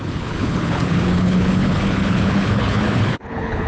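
Cars in a drive-through lane: a steady rush of traffic noise with a low, even engine hum through the middle. It breaks off at a sudden cut near the end, after which a higher steady hum continues.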